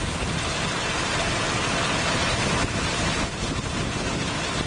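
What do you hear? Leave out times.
Asphalt millings pouring out of a dump trailer into a Superior 48-inch Razertail truck unloader: a loud, steady rush of loose, gravelly material.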